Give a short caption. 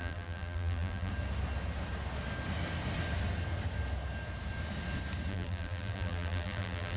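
Low, heavy rumble of a passing freight train.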